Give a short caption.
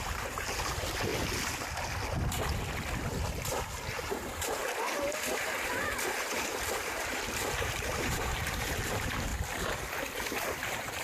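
Water splashing as a boy runs and wades through shallow water, plunging a bamboo polo fish trap down into it and lifting it out again; a continuous, uneven sloshing with many sharp splashes.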